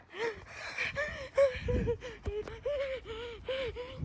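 A person's voice making rapid, short, gasping vocal sounds, about three a second, denser in the second half.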